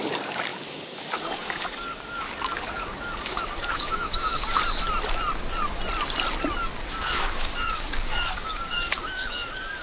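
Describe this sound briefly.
Canoe paddle strokes in lake water, coming as a few slow swells of splashing and dripping, while songbirds sing and chirp.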